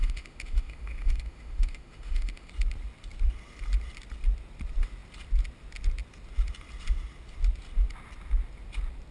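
A hiker's footsteps on a leaf-strewn forest trail, about two steps a second, heard as dull thumps through a GoPro's waterproof housing, with faint light crackles between them.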